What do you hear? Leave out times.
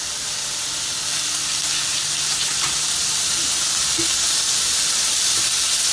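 Sliced carrots sizzling in melting butter in a frying pan, stirred with a wooden spatula that scrapes lightly against the pan now and then. The sizzle grows gradually louder as the turned-up heat takes hold.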